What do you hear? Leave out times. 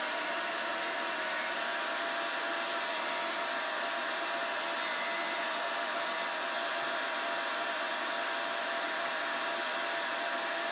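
Ryobi RBDS4601G belt and disc sander running steadily.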